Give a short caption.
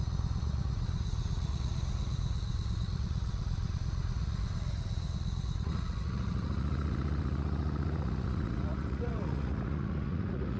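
Yamaha V Star 1300's V-twin engine running steadily while riding, with wind noise on the microphone.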